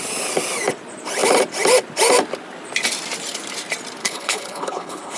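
Cordless drill driving fasteners into wooden wall framing. It runs in several short trigger bursts, then one longer steady run near the end.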